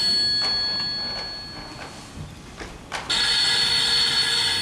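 Old-style telephone bell ringing: one ring stops about half a second in, and after a pause a second long ring starts about three seconds in.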